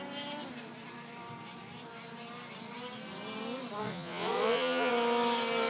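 1/5-scale RC race cars' small engines revving up and down on the track. About four seconds in, one engine climbs sharply in pitch and stays loud and high as the car passes close.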